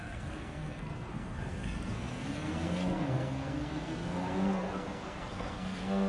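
Busy shopping-street ambience: a steady hiss of road traffic on the wet street, with passers-by talking close by in the second half.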